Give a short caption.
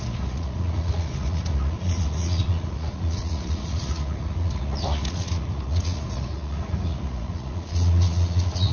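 Plastic bag rustling and being handled close to the microphone, with light scattered pattering and a continuous low rumble underneath.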